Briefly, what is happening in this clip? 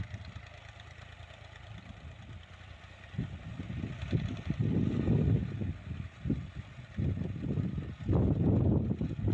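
Tractor engine running steadily at a distance while it pulls a ridger through a field.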